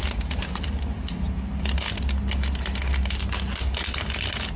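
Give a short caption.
Hands handling plastic-shrink-wrapped books and paper pages.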